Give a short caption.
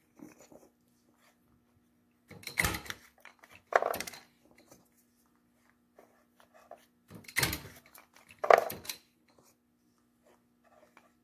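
Hand-fed punching of holes through cardboard pyrotechnic tubes with a dowel-pin punch in a milling machine quill over a steel die block: irregular sharp knocks and clacks as the punch goes through and the tube is handled against the die, some in quick pairs.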